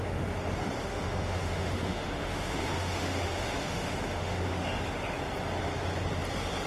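Steady wind noise on the microphone, a constant low rumble, with waves washing at the breakwater.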